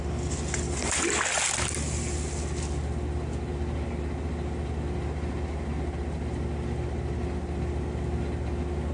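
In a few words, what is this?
water splash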